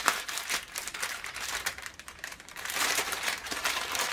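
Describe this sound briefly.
Small plastic bags of diamond-painting drills being handled and shuffled, a continuous crinkling of plastic with many short crackles.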